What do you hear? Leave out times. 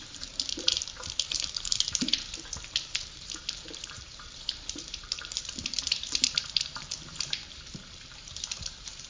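Kitchen mixer tap running, its water splashing over a Dyson V15 soft roller brush bar as the bar is rinsed.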